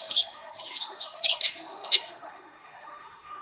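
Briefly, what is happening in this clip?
A pair of budgies chattering in a soft, gargling warble.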